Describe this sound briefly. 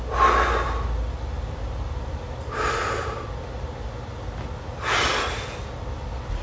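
A man breathing hard.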